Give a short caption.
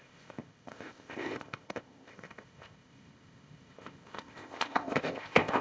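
Plastic packaging bags and a cardboard box being handled.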